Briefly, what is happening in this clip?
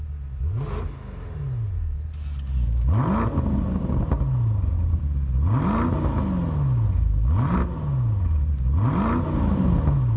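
Range Rover P530's 4.4-litre twin-turbo V8 revved in a series of short blips through a QuickSilver sports exhaust, settling back to a steady idle between them.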